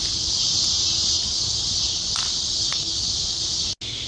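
Chorus of insects, such as crickets or cicadas, making a steady high-pitched drone, with a couple of faint ticks about two and a half and three seconds in.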